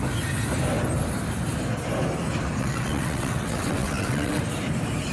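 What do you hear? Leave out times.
Freight train of double-stack container well cars rolling past, a steady rumble of steel wheels on the rails.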